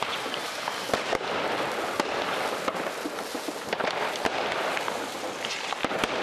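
Many fireworks going off at once: a dense continuous crackle with frequent sharp bangs of rockets and firecrackers.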